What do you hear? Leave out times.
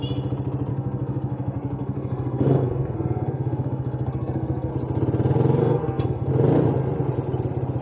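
Motorcycle engine idling with a fast, even pulse, swelling briefly a few times.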